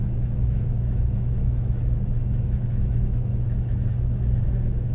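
Paper blending stump rubbing graphite into drawing paper in short, soft, scratchy strokes, smoothing the shading, over a steady low hum.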